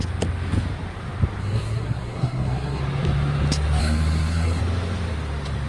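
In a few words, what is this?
car engine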